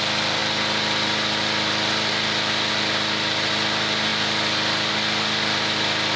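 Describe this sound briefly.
Snapper walk-behind mower's petrol engine being started: a few clicks.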